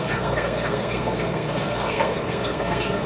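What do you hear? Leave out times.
A steady rushing, water-like hiss peppered with rapid faint crackles: room sound from a time-lapse sped up sixteen times.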